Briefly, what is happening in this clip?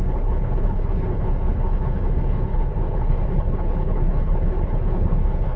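Diesel engine of a 2002 Mitsubishi Fuso Aero Bus KL-MS86MP idling steadily, heard from inside the bus.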